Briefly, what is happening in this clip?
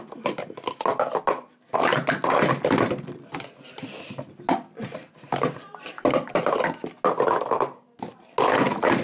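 Speed Stacks plastic sport-stacking cups being stacked up and down at speed on a mat: rapid runs of plastic clicks and clattering taps, in quick bursts with short gaps between moves.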